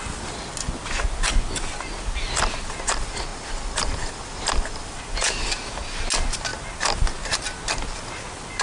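A long-handled spade's metal blade stabbing down into dry soil again and again, about ten short, sharp chops spaced irregularly, less than a second apart, as a planting hole is dug.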